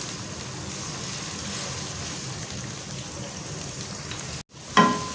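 Grated onion frying in hot oil in a wok, a steady soft sizzle as the onion is browned. It cuts out for a moment about four and a half seconds in.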